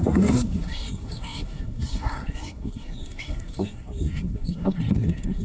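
A flock of wetland birds calling: many short, rising-and-falling honking and chirping calls overlapping, over a steady low rumble. There is a brief loud rush of noise in the first second.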